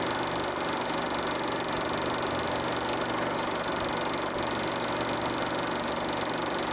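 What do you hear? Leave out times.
Two film projectors running with a steady mechanical whir and fast, even flutter, with a handful of sharp clicks scattered through.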